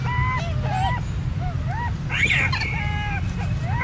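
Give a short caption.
Infant rhesus macaques cooing.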